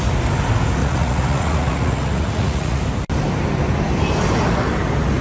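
Steady street traffic noise, a dense low rumble of passing vehicles, which cuts out for an instant a little past halfway.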